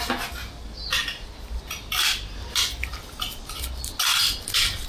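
Gloved hands handling a billet high-flow turbocharger and small metal parts: a scatter of short clicks, clinks and rustles, the loudest cluster about four seconds in.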